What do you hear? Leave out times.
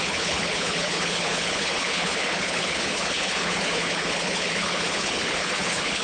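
Heavy rain falling on a fabric tent canopy: a dense, steady patter with scattered sharper drop hits.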